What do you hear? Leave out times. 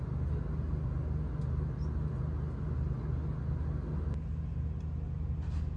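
Cabin sound of a V/Line diesel regional train: a steady low engine hum under a running rumble as it creeps along the platform.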